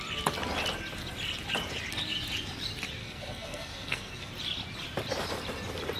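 Puppy eating wet food from a plastic bowl: wet chewing and smacking, with sharp clicks now and then.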